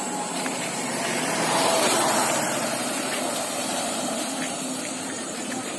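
A motorcycle passing close by and riding away: its engine and tyre noise swell to a peak a little under two seconds in, then fade.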